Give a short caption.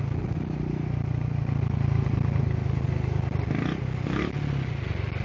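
Royal Enfield Bullet 350's 346cc single-cylinder air-cooled engine running on the move, its note rising and falling with several brief dips.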